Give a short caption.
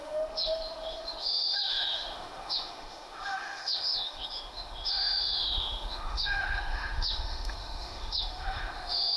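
Nature ambience of many birds chirping and calling, over a low rumble and a soft tone that slowly rises and falls.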